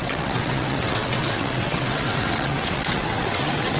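Industrial lockstitch sewing machine stitching fabric in short runs, its low motor hum starting and stopping every second or so, with a few sharp clicks. Other machines keep up a steady din around it.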